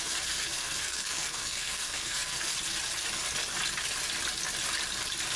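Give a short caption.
Tofu strips frying in a stainless steel pan with a lot of oil, sizzling as a steady, even hiss.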